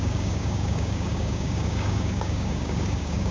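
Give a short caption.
Diesel engine running steadily: a constant low drone that does not change in speed.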